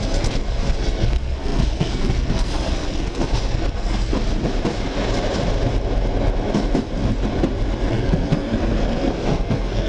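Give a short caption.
Passenger train pulling away, heard from the rear end of the train: continuous running noise with its wheels clattering over rail joints and points.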